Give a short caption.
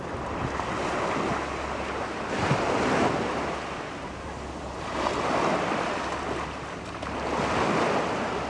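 Small waves breaking on a sandy beach and washing up the shore.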